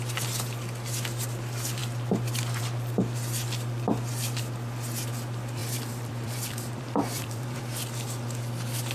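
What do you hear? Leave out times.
Wooden trdelník spit and its steel rod knocking against the counter and a steel tray while it is handled and dough is wound onto it.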